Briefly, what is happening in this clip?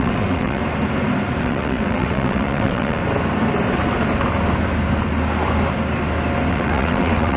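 Heavy diesel plant engine running steadily under load.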